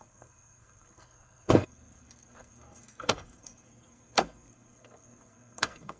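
Doors and latches of a Ford Excursion SUV: a door shut with a sharp thud about one and a half seconds in, then a few lighter clicks and clunks as the rear flip-up glass and rear door are unlatched and opened.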